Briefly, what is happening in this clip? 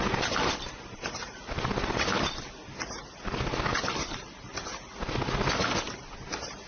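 Face-mask ear-loop welding machine running.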